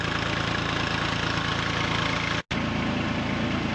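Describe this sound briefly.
Massey Ferguson 240 tractor's three-cylinder diesel engine running steadily under load, turning a drive shaft and belt pulley that power a flour mill. The tone shifts abruptly a couple of times.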